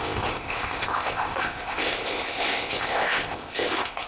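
Scattered light clicks and rustling of plastic charging-station parts and packaging being handled.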